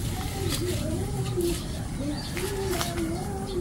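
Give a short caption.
Doves cooing: a steady run of low coos, one after another.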